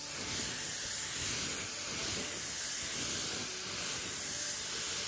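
Paint spray gun hissing steadily as it lays down a semi-wet coat of candy blue paint.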